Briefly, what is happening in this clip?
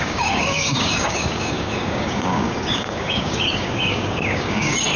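Ewe in labour bleating.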